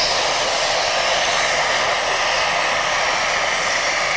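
Fokker 60 twin turboprop's engines and propellers running with a steady roar as the aircraft taxis past along the runway.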